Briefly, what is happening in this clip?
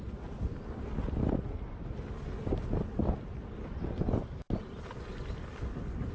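Wind rumbling on the camera microphone of a moving electric unicycle on a bumpy dirt trail. Irregular louder bursts come from the ride over the rough track.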